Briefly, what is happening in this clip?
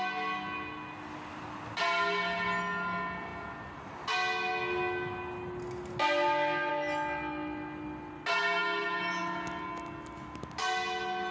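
Church tower bells rung 'a stanga', several bells sounding in turn.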